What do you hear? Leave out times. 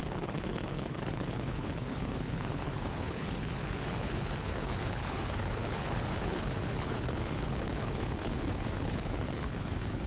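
Saturn V rocket's five F-1 first-stage engines at liftoff: a loud, unbroken roar heaviest in the deep low end.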